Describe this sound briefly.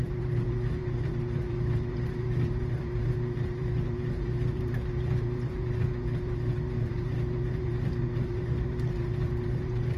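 KitchenAid washing machine running mid-cycle: a steady motor hum with a constant low tone that does not change.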